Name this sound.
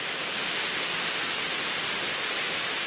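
hiss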